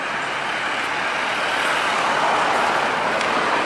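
Town-centre road traffic noise, a vehicle's sound growing steadily louder as it approaches.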